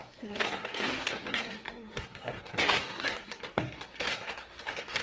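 Paper takeout bag crinkling and rustling as hands dig into it and lift out food boxes, in a run of sharp crackles that are loudest about two and a half and three and a half seconds in.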